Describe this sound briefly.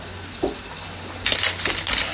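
Light plastic clicks and knocks as an action camera in a clear plastic housing is handled and turned on a bicycle handlebar clamp mount.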